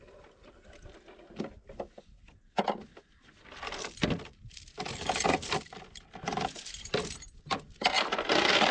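Metal clinks and knocks from a small boat anchor and dive gear being lifted and handled on a boat deck, with a longer stretch of rustling noise near the end.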